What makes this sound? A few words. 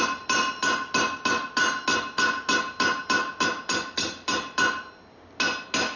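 hammer on anvil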